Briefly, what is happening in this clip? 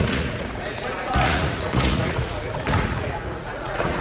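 Basketball game in a school gym: the ball bouncing on the hardwood floor among players' and spectators' voices, with short high squeaks now and then, all echoing in the large hall.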